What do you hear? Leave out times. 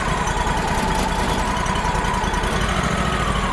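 Wood-Mizer LT35 Hydraulic sawmill's engine running steadily while its hydraulic loader lifts a log onto the mill bed.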